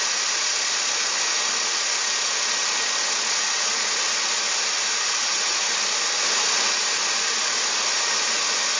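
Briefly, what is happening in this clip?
Fairchild J44 turbojet engine running steadily on a test stand: a loud, even rush of jet noise with a thin high whine that drifts slightly lower.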